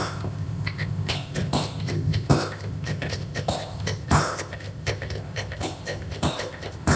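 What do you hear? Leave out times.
Hand-pumped hydraulic shop press being worked, pressing an axle bearing.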